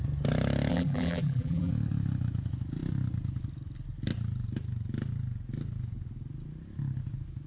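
Dirt bike engine running close by, with a brief louder burst about half a second in and a few sharp clacks around the middle.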